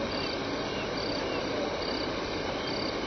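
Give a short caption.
Crickets and other insects chirping at night.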